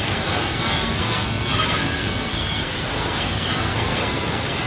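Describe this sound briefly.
Freight train cars of an eastbound Norfolk Southern intermodal train rolling steadily past, with a continuous rumble and wheel clatter and a faint high wheel squeal.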